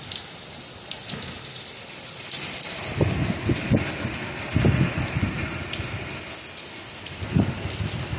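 Heavy nor'easter rain falling steadily on the street, with many close drops ticking. Several low gusts of wind buffet the microphone, the strongest near the end.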